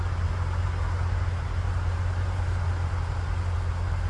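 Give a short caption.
Road traffic at an intersection, with a steady low rumble throughout.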